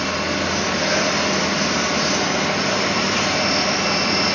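A steady mechanical drone with a low hum running throughout, from a machine running in the workshop.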